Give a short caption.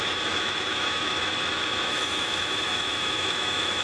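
PM-940 CNC mill spindle running steadily with a high whine while drilling holes in UHMW plastic, with the mist coolant spray hissing.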